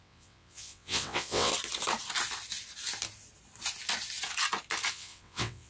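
Paper rustling and crinkling as a sheet of paper is handled and moved over a scrapbook page, starting about half a second in, in irregular scratchy bursts.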